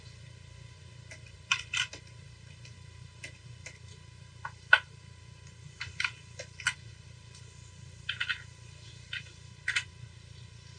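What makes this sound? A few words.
computer clicks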